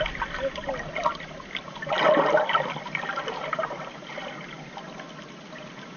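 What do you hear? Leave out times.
Underwater ambience heard through a camera housing while snorkeling: a steady crackling hiss of moving water with many fine clicks.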